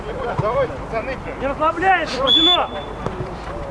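Men's voices calling out on a football pitch, with a short, steady referee's whistle blast about two seconds in.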